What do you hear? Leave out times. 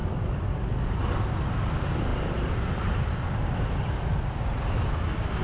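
Steady traffic noise from motorbikes and cars in slow, jammed traffic, with a heavy low rumble.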